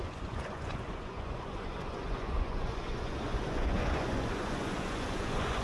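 Sea surf washing in over rocks, with wind buffeting the microphone. A bigger wave surges in about three and a half seconds in.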